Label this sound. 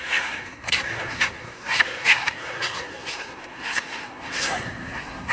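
movement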